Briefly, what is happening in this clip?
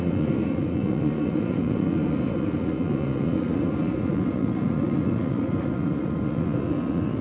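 Airbus A321 jet engines spooling up to takeoff thrust, heard from inside the passenger cabin.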